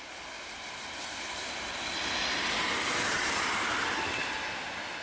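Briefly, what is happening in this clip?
Bombardier Talent 2 electric multiple unit passing at speed.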